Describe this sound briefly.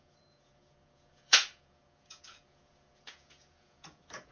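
Scattered sharp clicks and knocks from a plumbing hand tool and plastic water pipe and fittings being handled overhead.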